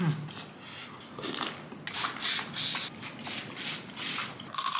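Eating noises from cracking and sucking on crab and prawn shells: an irregular run of short crunching, smacking and slurping sounds.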